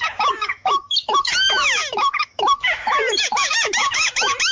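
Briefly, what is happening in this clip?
A combination of rice-field waterbird calls played as a hunting lure: rapid, repeated squeaky notes from more than one bird, overlapping.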